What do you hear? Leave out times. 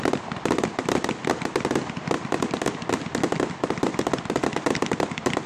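Fireworks display.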